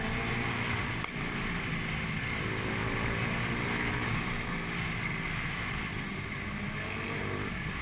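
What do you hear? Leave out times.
Sport motorcycle engines accelerating hard, the pitch climbing through each gear and dropping at the shifts again and again, with wind rushing past the moving microphone.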